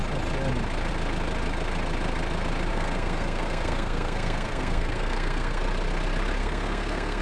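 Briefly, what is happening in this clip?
Recovery tow truck's engine idling steadily.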